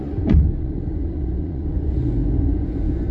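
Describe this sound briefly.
Inside a taxi on the road: steady engine and road noise.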